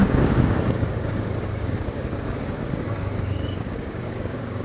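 Motorcycle engine running steadily while riding on a wet road, under wind and tyre noise on the microphone. There is a louder rush of wind in the first second.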